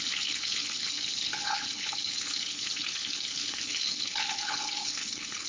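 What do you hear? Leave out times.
Chicken, peppers and onions sizzling steadily in a skillet with the burner just turned off, with a few light clicks of metal tongs as the pieces are lifted out.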